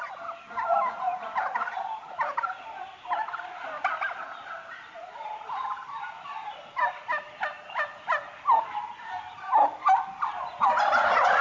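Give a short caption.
A flock of eight-month-old turkeys, mostly hens, calling in a continuous chatter of short notes.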